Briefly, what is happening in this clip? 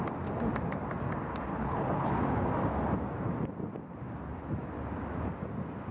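Busy street ambience.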